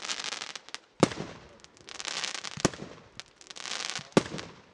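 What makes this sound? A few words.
fireworks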